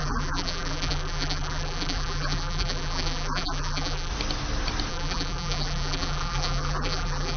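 A steady run of faint, evenly spaced computer-mouse clicks, about two a second, as list items are selected one by one. They sit over a constant low hum and hiss from the recording.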